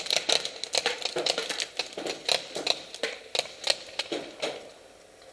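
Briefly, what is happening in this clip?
Paintball markers firing in rapid strings of shots.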